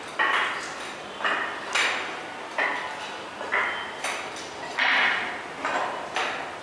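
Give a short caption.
Spiked shoes stepping across a wet epoxy floor coating.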